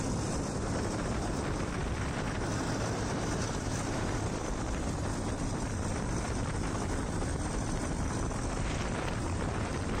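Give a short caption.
Massey Ferguson 241 DI tractor's three-cylinder diesel engine running steadily as the tractor drives along the road, heard from the driver's seat with wind noise on the microphone.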